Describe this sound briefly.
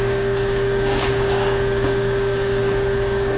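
Steady electrical hum inside a stopped electric train, its onboard equipment running while it waits at a stop signal, with a few faint clicks.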